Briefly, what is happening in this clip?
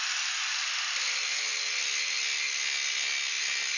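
Angle grinder grinding the steel of an old rusty axe head held in a vise: a continuous hissing grind of disc on metal.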